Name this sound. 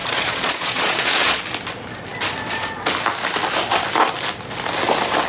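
plastic packaging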